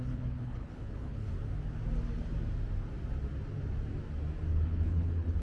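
A motor vehicle's engine rumbling with a low, steady hum, growing louder over the last couple of seconds as it comes closer.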